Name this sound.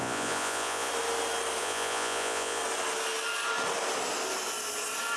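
circular saw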